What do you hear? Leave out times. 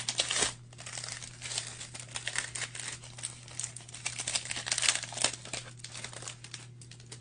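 Foil wrappers of Panini Donruss Optic basketball card packs being torn open and crinkled by hand, in bursts with short pauses between, over a steady low hum.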